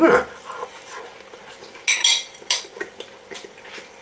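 A metal fork clinking against a dish: one sharp, loud clink about two seconds in and a lighter one just after, then a few faint small clicks.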